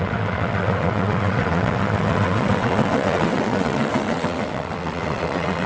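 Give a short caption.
A DF200 diesel-electric locomotive approaching and running through with a container freight train. For the first two-thirds a steady pulsing warning tone rings over a faint rumble.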